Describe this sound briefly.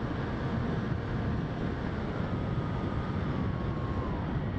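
Onboard audio of an HK Bixler 3 electric RC plane in flight: steady wind rush over the microphone under the whine of its brushless motor and pusher propeller.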